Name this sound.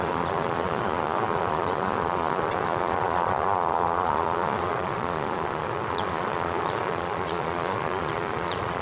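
outdoor ambience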